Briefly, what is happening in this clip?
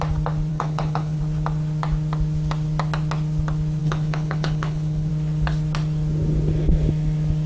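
Steady electrical mains hum, with irregular small clicks and taps scattered throughout and a few soft handling bumps.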